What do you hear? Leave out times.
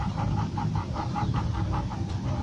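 Graphite pencil scratching on paper in rapid back-and-forth hatching strokes as shading is laid down.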